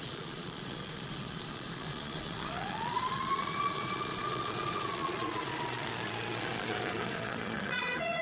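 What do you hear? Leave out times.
Old trucks driving past with their engines running.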